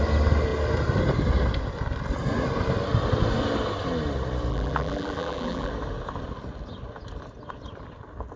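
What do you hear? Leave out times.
Motor vehicle engine driving, its pitch rising and falling again and again as it speeds up and changes gear.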